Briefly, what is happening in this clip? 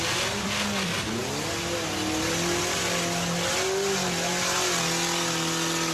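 Lifted pickup truck's engine labouring through deep mud, its revs rising and falling as the tyres churn.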